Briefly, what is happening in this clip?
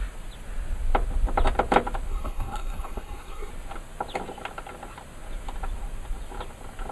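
Screwdriver working the T30 Torx screws of a Jeep Wrangler JK half door's strap retainer: scattered small metal clicks and scrapes as the screws are backed out, over a low rumble.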